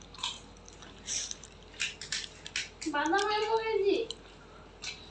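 Scattered sharp, crisp clicks and cracks of hollow fried puris being poked open and dipped into spiced water, with a few drips. Near the end, a voice calls out once in a drawn-out rise and fall.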